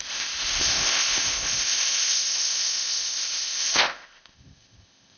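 Weco China cracker (small firecracker): a click, then its lit fuse hisses for about four seconds before the cracker goes off with one sharp bang.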